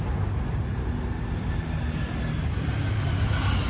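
Steady low rumble of city street traffic, with a brief swell of hiss near the end.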